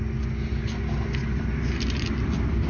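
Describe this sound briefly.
A steady low mechanical hum, with a few faint clicks and light scraping from hands working on metal parts under a four-wheeler's front bumper.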